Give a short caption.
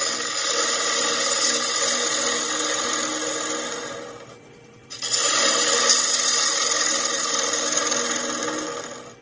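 Turning tool cutting into a spinning walnut and cherry bowl blank on a wood lathe, a loud hissing, scraping shear as shavings come off the wood.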